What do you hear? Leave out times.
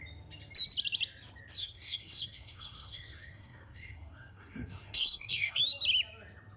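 Orange-headed thrush singing.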